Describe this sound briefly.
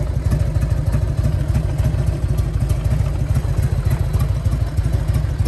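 Harley-Davidson FLHTCU Electra Glide Ultra Classic's 1340 cc Evolution V-twin idling steadily through an aftermarket muffler, a loud, even low pulse.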